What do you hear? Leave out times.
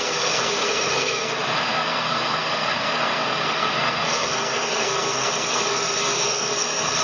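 Colchester metal lathe running steadily while a homemade ball-turning cutter shaves a spinning brass workpiece.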